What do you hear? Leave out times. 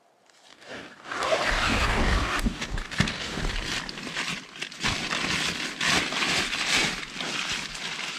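Tent nylon and gear rustling and crinkling as a backpack is handled and unloaded at a tent doorway, with scattered sharp clicks and knocks.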